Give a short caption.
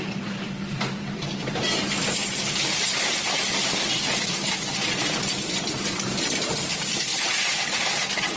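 Demolition excavator running, with its hydraulic crusher jaw breaking into a concrete building.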